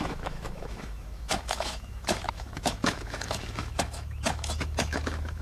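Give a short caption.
Rustling and crunching of hands working something.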